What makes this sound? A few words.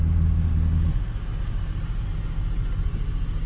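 car engine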